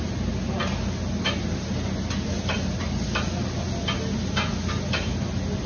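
Metal spatula scraping and chopping steak meat on a flat-top griddle, short strokes about two a second, over sizzling and the steady hum of the kitchen exhaust hood fan.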